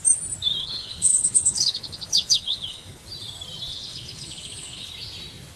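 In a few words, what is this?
birds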